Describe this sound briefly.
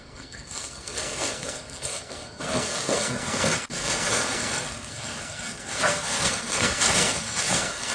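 Irregular rustling and scraping handling noises with a few sharper clicks, coming in louder clusters.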